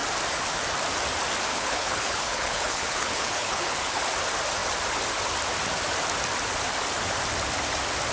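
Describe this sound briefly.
Steady, unbroken rush of water, like a stream or waterfall running.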